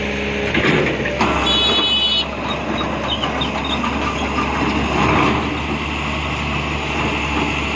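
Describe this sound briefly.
Caterpillar 320L excavator's diesel engine running steadily, with occasional knocks and clanks.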